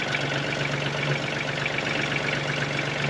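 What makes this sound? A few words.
tractor engine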